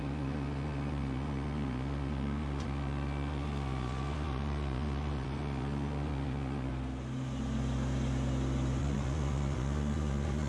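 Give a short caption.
Kubota LX2610 compact tractor's three-cylinder diesel engine running at a steady speed while the front-loader root rake grapple works on granite boulders.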